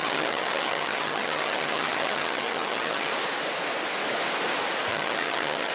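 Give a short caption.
Fast-flowing river rushing over rocks in shallow rapids, a steady full rush of water with no breaks.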